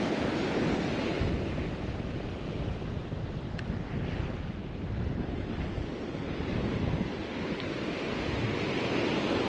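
Small surf breaking and washing onto a sand beach, swelling and easing, louder at the start and again near the end, with wind buffeting the microphone. A faint click about three and a half seconds in.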